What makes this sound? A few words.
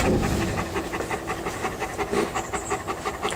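dog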